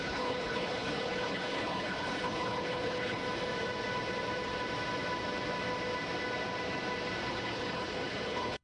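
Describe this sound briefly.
Deutsche Bahn Class 101 electric locomotive and its train running past close by and pulling away.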